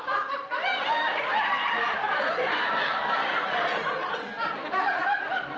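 A sitcom studio audience laughing: many voices at once, building up about half a second in and carrying on steadily.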